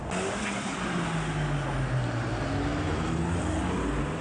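Modified car engines on a road: one engine note falls away over about two seconds, then another climbs as a car accelerates hard.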